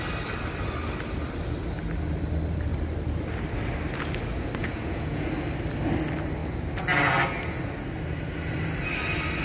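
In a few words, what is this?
vehicle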